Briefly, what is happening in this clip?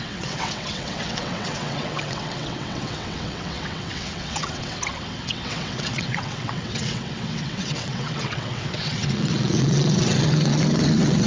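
Water sloshing and trickling in a plastic-lined tub as hydroponic nutrient solution is stirred by hand, with small splashes.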